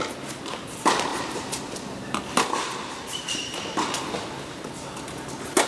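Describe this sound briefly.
Tennis rally on an indoor hard court.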